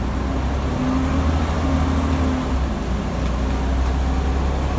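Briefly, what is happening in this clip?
Scania DC9 diesel engine of a Scania N94UD double-decker bus heard from inside the lower deck.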